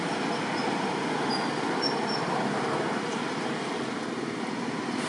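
Steady outdoor background noise, an even hiss-like rumble, with a few short faint high chirps.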